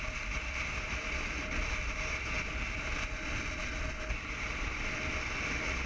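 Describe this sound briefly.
Yamaha XTZ 600 Ténéré motorcycle's single-cylinder engine running steadily at cruising speed, with steady wind rush over the helmet-mounted camera.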